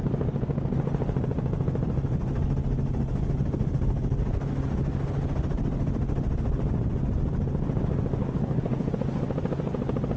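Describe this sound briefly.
Helicopter rotor and engine running steadily, heard from on board: a constant low hum under a fast, even chop from the blades.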